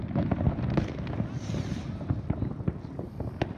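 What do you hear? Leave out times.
Fireworks display: aerial shells bursting in a rapid, irregular series of bangs and crackles.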